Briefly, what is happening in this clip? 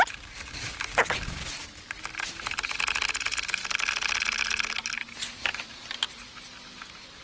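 Plastic engine-bay parts being handled by hand, the turbo pipe and engine cover of a diesel engine being worked loose. There are a few sharp knocks and clicks.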